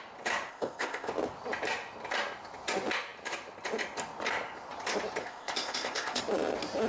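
Mazda MX-5's stock gear lever, bare of its knob and boot, being moved through the gears: sharp clicks and clunks, about two a second, as it snaps in and out of each gate. Near the end comes a quicker run of small clicks.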